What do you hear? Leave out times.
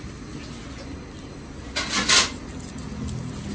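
Steady low background rumble.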